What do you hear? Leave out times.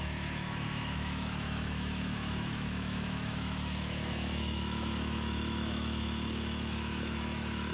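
Mercury 3.5 hp four-stroke outboard motor running steadily at an even pitch, with water rushing in its wake. The engine is new and is being run in.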